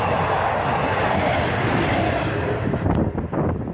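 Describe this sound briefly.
Diesel multiple unit passenger train running past close by at speed, its wheels clattering over the rail joints in a dense rush of noise.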